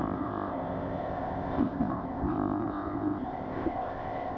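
Dirt bike engine running under throttle while riding a sandy trail. It swells louder twice as the throttle is opened, easing back in between.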